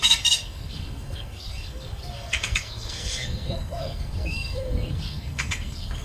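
Great-tailed grackle calls: a quick run of four loud, sharp clacks at the start, further rattling clack series about two and a half and five and a half seconds in, short whistled notes between, and a wavering whistle near the end. A steady low rumble lies underneath.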